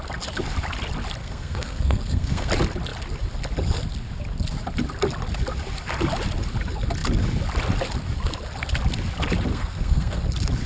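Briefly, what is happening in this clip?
Kayak paddled across choppy lake water: waves slap and splash irregularly against the hull and paddle blades dip in, under heavy wind noise on the microphone.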